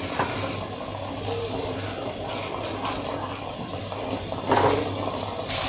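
Thick tomato-onion masala sizzling gently in oil in a pan as a spatula stirs it, with a few soft scrapes. The sizzle grows louder near the end. The oil has separated from the masala, the sign that it is fully fried (bhuna).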